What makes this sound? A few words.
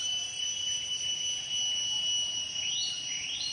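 insects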